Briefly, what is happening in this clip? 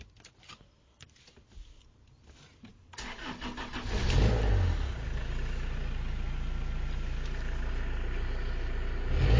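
Scattered clicks and knocks of a car door and handling in the cabin.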